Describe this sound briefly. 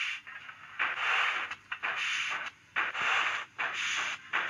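Sampled steam locomotive exhaust from a Wheeltappers DCC sound decoder in a Bachmann 64XX GWR pannier tank model, played through a small flat sugarcube speaker. Long hissing chuffs with pauses between them quicken into a rapid, even beat as the model pulls away from a stand.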